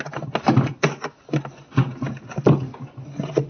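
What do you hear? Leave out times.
Irregular clicks and knocks of a refrigerator's plastic evaporator fan cover as it is pried and pulled loose from its clips by hand.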